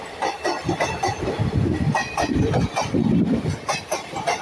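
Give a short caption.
Coaches of a long-distance express passenger train passing close by at speed. Their wheels make a fast, continuous run of clicks and knocks over the rail joints, over a steady rushing rumble.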